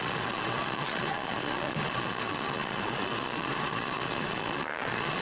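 Steady room noise of a shop with faint voices, a sharp click about half a second in and a short noisy burst near the end.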